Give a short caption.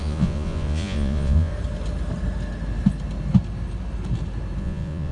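Sheffield Supertram, a Siemens-Duewag articulated tram, pulling away and receding. A low rumble of steel wheels on rail runs under a steady whine.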